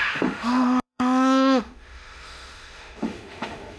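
A long, drawn-out shout from a person on one held note, broken by a brief dropout about a second in, which stops about two seconds in.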